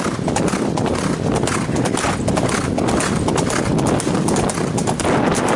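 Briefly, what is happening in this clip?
A ridden horse's hoofbeats on a gravel road, a fast steady clatter of hooves.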